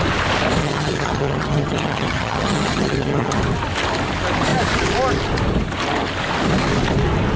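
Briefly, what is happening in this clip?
Sculling shell under way at a steady stroke rate.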